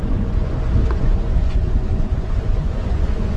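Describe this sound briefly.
A boat engine running steadily, a low rumble with a constant hum above it, while wind buffets the microphone.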